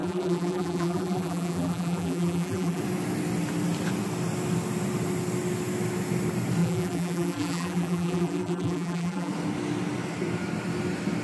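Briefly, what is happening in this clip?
Ship's deck crane machinery running with a steady drone and hum as it holds and moves a cargo grab on its wires; the hum briefly drops out a few times.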